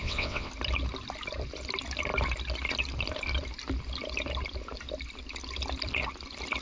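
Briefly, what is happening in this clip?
Shallow river current heard by an underwater camera.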